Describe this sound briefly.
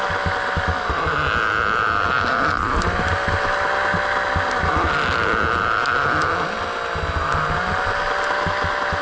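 Motorized toy baby doll moving: its small motor whines, rising and falling in pitch.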